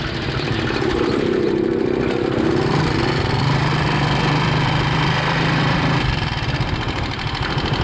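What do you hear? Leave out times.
Motorcycle engine running while riding, its steady note shifting in pitch a few times as the speed changes, with wind rushing over the microphone.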